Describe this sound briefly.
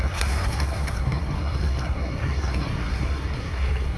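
Low, uneven rumble of wind buffeting a phone microphone outdoors, with a few faint clicks.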